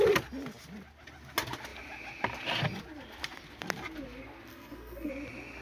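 Domestic pigeons cooing in a loft: a run of wavering, rising-and-falling coos in the second half, with a few sharp clicks in the first half.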